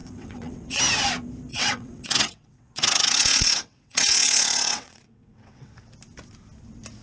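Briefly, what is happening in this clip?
Cordless impact wrench running on bolts under a car in short bursts.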